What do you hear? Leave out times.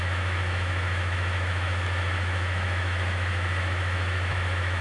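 Steady low hum with a faint even hiss, unchanging throughout: background noise of the recording setup.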